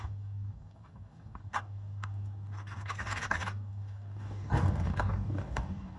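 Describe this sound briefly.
A plastic spatula scraping and tapping in a non-stick wok as butter melts.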